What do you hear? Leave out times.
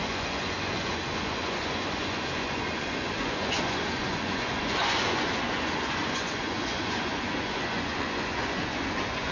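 Freight cars of a Norfolk Southern manifest train (boxcars, tank cars, covered hoppers) rolling past at close range: a steady rumble with the clickety-clack of wheels over the rail.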